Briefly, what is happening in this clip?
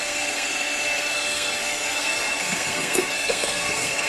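Electric hand mixer running steadily, its beaters whisking eggs and sugar in a stainless steel bowl, with a constant high motor whine.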